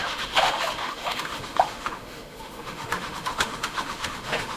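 Sattu and water being churned in a steel bowl with a wooden dal ghotni spun between the palms: uneven splashing and sloshing with light knocks of the wood, the sharpest about half a second and just under two seconds in.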